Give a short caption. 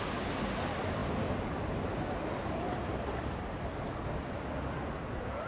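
Small waves breaking and washing up a sandy shore: a steady, even rush of surf.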